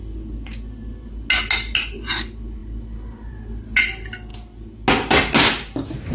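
Metal spoon clinking against a glass dish and a ceramic plate while salad is scooped out and served. There are a few sharp clinks about one and a half to two seconds in, one at four seconds, and a louder cluster of clinks and scrapes just after five seconds.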